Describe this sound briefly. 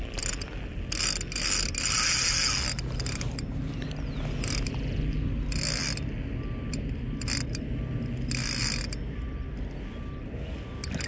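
Spinning reel working a hooked fish, likely a Chinook salmon: the reel runs as the handle is cranked, and its drag ratchets out line in short spells several times.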